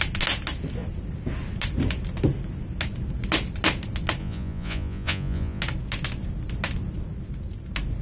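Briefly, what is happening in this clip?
Wood fire crackling: irregular sharp pops and snaps from the burning firewood.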